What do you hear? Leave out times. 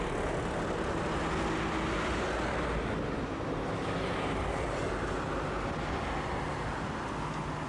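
Heavy container and box trucks passing one after another, diesel engines running and tyres rushing, each pass swelling and fading. A horn toots among the traffic.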